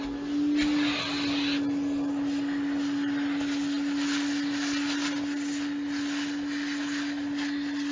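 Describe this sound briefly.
A shop vacuum switches on.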